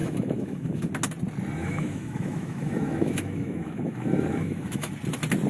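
Wind rumbling on the microphone aboard a small fishing boat at sea, with water noise and scattered sharp clicks and knocks, several close together near the end.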